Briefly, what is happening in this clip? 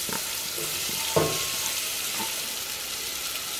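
Whole cumin and mustard seeds.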